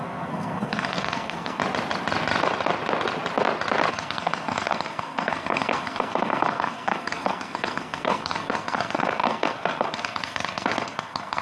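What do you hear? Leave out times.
Aerial fireworks crackling.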